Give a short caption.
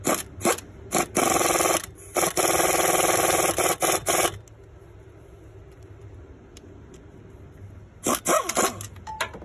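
Pneumatic air ratchet driving the new fan hub's mounting bolts.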